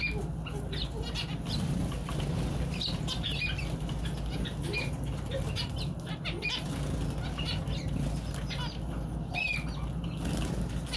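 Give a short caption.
A mixed flock of small finches, Gouldian and society finches among them, fluttering their wings and giving short, high chirps scattered throughout as they crowd around a handful of seed.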